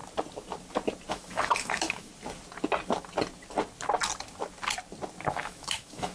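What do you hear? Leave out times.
Close-miked chewing of raw beef and yukhoe: steady wet mouth clicks and smacks.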